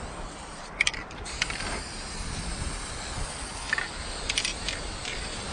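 Aerosol spray paint can hissing as paint is sprayed onto a wooden sign, with several small clicks and rattles from the can, about half a second in and again around three and a half to four and a half seconds in.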